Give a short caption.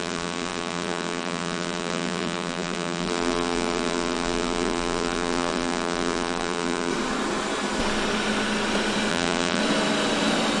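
Xiaomi Mijia robot vacuum cleaners running on a rug: a steady whir of the suction fan and brushes.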